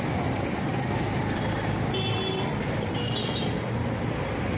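Steady street traffic noise, with two short high-pitched toots from a vehicle horn about two and three seconds in.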